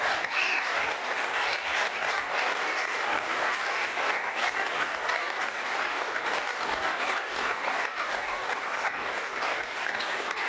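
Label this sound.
applause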